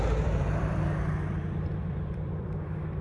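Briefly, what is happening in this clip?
Boeing Stearman PT-17 biplane's radial engine and propeller flying low past, the engine note sliding down in pitch as it goes by at its loudest.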